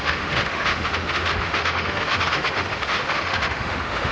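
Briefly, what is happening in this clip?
Motorbike riding along a road, with wind rushing and buffeting over the microphone in gusts that rise and fall.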